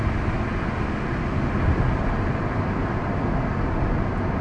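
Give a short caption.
Proton Inspira's 4B10 MIVEC four-cylinder engine and aftermarket Supercircuit exhaust, heard from inside the cabin while driving.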